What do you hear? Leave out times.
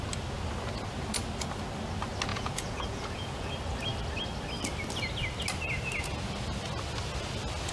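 A lever jack being pumped to pull a fence post: about five sharp metal clicks at irregular intervals as the handle is worked.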